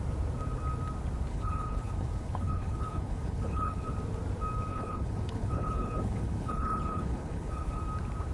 Dockside Park, West St, Cold Spring, NY, Verenigde Staten - Dockside Park Waterfront
Zoom H4n Pro
New York, United States, 14 November 2019, ~16:00